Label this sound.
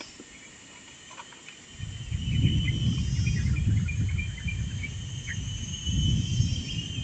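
insects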